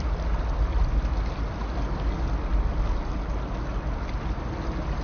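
River water rushing steadily, with a low rumble underneath.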